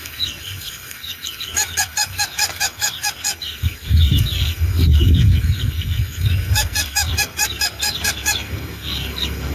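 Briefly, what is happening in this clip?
Young chicks peeping continuously.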